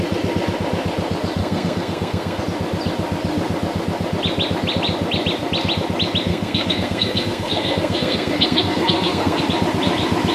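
A small engine running steadily with a rapid low chugging. From about four and a half seconds in, a bird calls over it with quick repeated high chirps, several a second.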